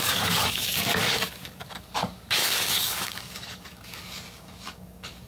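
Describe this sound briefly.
Camera packaging being unboxed by hand: a cardboard box and its wrapping rustling, crinkling and tearing in irregular bursts, with sharp clicks and knocks of handling.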